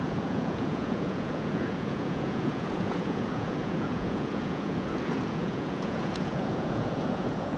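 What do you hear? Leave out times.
Rushing water of a mountain trout stream, a steady even rush with no breaks.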